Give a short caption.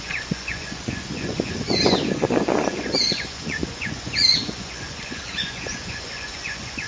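Birds chirping in short repeated calls over a faint steady high tone, with occasional rustles and knocks of bamboo being handled.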